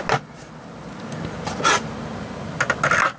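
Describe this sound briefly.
Clear plastic wrapping and a card deck being handled on a table.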